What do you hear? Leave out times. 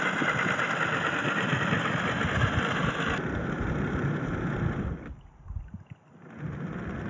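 A 1/10-scale Axial SCX10 III RC crawler driving through loose sand and gravel: its brushless motor and geared drivetrain whine steadily under throttle, mixed with the crunch of tires churning the gravel.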